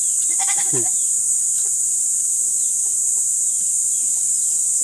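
A goat bleats once, briefly, about a second in, over a steady high-pitched drone.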